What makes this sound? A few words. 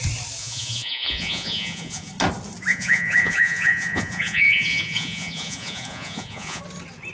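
bird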